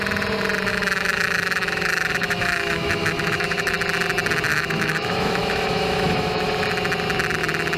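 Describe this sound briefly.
Blade 200QX quadcopter's motors and propellers whining, heard from its own onboard keychain camera. Several tones slide up and down as the motor speeds change, over a steady hiss.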